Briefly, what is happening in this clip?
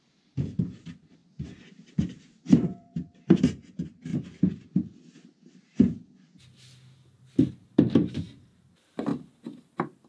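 Hammer striking wood.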